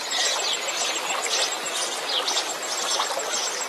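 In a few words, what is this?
nature ambience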